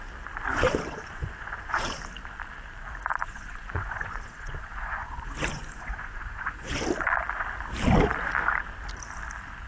Kaunas, Lithuania, microphones in the beach sand
stereo hydrophone buried in the beach's sand and mono hydrophone in lagoon's water
Kauno miesto savivaldybė, Kauno apskritis, Lietuva, 19 August 2021, 14:10